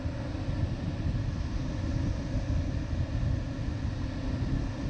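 Steady rushing airflow noise in the cockpit of an LS7-WL glider in unpowered flight, deep and even with no engine.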